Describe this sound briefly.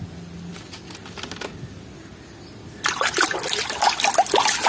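A hand sloshing and rummaging in muddy water in a plastic basin.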